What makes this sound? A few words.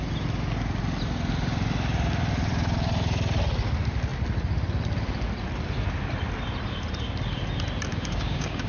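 vehicle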